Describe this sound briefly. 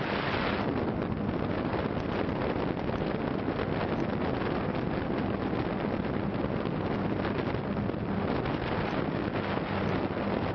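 Wind rushing over a bare GoPro camera mounted on a flying radio-controlled model plane, with the plane's motor and propeller running underneath.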